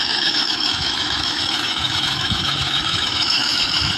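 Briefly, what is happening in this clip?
Electric motor and gearbox of a 1/10-scale RGT 86100 RC rock crawler whining steadily as it drives over dirt, with some rattle from the chassis.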